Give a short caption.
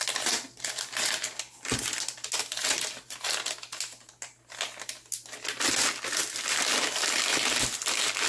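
Clear plastic zip-top bags crinkling and rustling as they are handled, in irregular bursts.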